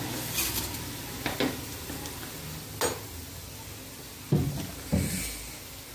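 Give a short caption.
Water boiling in an aluminium pot with a low steady rumble, broken by four sharp knocks of a metal slotted spoon against the pot as it stirs.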